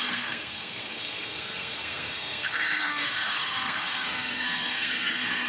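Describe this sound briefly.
Electric angle grinder grinding and cutting metal, throwing sparks. It comes in several loud bouts with quieter stretches between them.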